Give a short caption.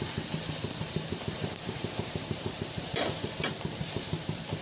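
Paratha frying in oil on a flat tawa, sizzling, while a steel spatula taps and scrapes against the pan.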